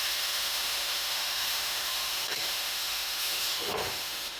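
Grated carrots sizzling steadily as they fry in ghee in a kadai, stirred with a steel spatula: the sautéing stage of gajar ka halwa. A few sharp clinks, a quick pair past the middle and one more near the end.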